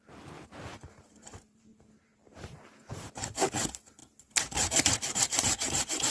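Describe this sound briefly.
Japanese folding hand saw cutting through a dry, weathered log with fast, even back-and-forth strokes.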